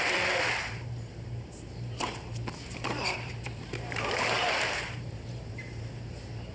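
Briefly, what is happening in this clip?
Tennis ball struck by rackets and bouncing, heard as sharp knocks, with several short bursts of crowd cheering and applause after points.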